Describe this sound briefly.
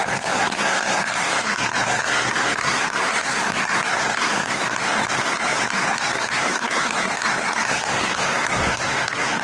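Audience applause: dense, steady clapping.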